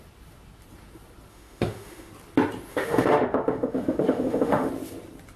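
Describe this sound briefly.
Compact Metabo cordless drill-driver run in a series of short bursts against the plastic end of a sealant cartridge.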